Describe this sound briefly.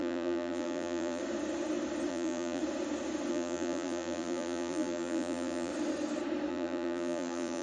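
A steady, unchanging mechanical hum with no starts, stops or change in pitch.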